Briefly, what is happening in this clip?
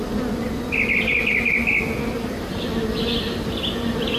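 Honey bees buzzing steadily as they forage among flowers, a continuous low hum.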